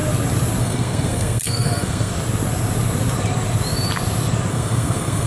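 A steady low hum under a faint high whine that breaks off every second or so, with one sharp click about one and a half seconds in and a softer one past the middle.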